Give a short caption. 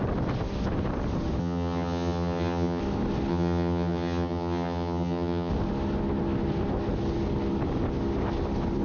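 Motorboat engine running steadily under way, with wind buffeting the microphone.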